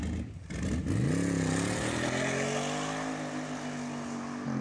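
Hot rod's engine revving hard as the car accelerates away. Its pitch climbs steeply about a second in, holds high, then drops near the end.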